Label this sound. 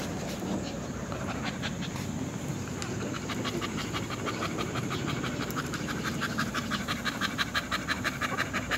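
dog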